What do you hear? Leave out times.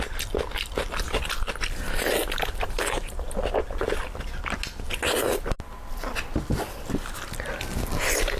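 Close-miked biting, crunching and chewing of pork belly, many crisp crunches in quick succession.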